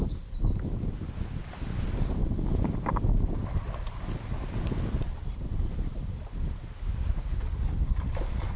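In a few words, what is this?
wind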